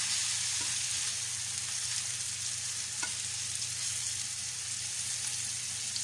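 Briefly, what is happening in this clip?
Flour-dredged beef cubes browning in shallow oil in a pan: a steady sizzle with a few scattered small pops.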